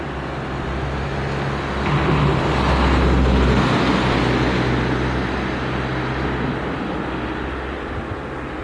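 A road vehicle passing, its engine and tyre noise swelling to a peak about three seconds in, then slowly fading away.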